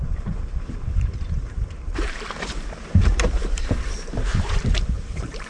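A hooked bass thrashing and splashing at the surface beside the boat as it is brought to the landing net. The splashing starts about one and a half seconds in and is strongest near the end, over a steady low rumble of wind on the microphone.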